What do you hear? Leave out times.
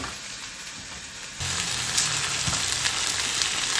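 Food sizzling in a frying pan, a steady hiss that jumps between louder and quieter in several abrupt cuts.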